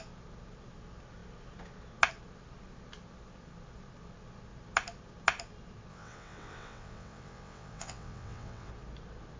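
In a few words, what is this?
computer clicks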